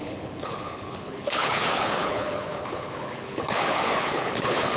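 Badminton racket hits on a shuttlecock during a doubles rally. Each hit is a sharp crack that rings on in the echo of a large sports hall. There are four hits: two loud ones about two seconds apart, each with a lighter hit shortly before it.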